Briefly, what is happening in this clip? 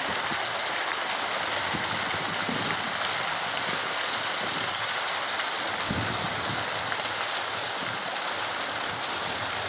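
Garden fountain's water jets falling into a stone basin, with steady splashing.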